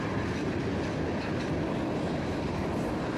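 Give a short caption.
Freight cars of a CSX trash train loaded with waste containers rolling past steadily, steel wheels clicking over the rail joints.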